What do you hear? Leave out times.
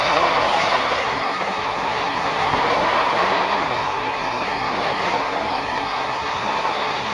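Small sea waves washing onto a sandy beach.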